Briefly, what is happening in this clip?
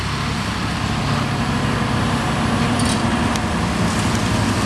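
A demolition excavator's diesel engine runs steadily while debris crashes and clatters now and then as the building is torn down.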